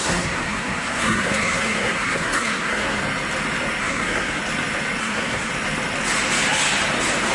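Automatic can seaming machine running with its star wheel and conveyor: a steady mechanical hum and hiss with a few light clicks, swelling louder for about a second near the end.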